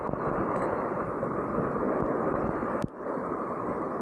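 Sea surf washing and foaming over shore rocks: a steady rush of water, with a brief dropout about three seconds in.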